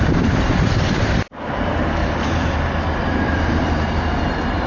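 Gusty rumble of wind on the microphone over street traffic, cut off abruptly about one and a half seconds in. After that comes a steady low hum of city traffic with a tram approaching in the distance.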